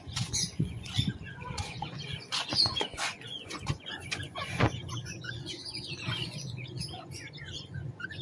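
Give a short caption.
Partridge (teetar) chicks chirping in many short, high calls, with the rattle and clicks of wire cages being handled.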